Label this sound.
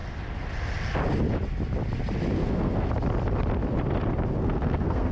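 wind noise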